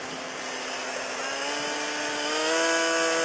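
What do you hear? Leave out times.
The motor and propeller of a small homemade foam RC delta-wing plane whining in flight.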